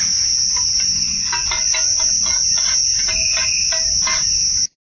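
A steady high chirring of night insects, crickets by their sound, with a spoon clinking and tapping repeatedly against an aluminium mess tin as a hot drink is stirred. The sound cuts out briefly near the end.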